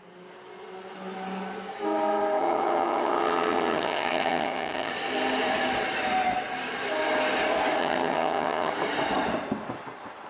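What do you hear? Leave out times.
South Shore Line electric commuter train passing a station platform. A steady run of sharp clicks comes closer together.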